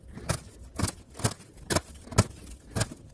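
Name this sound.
knife cutting rope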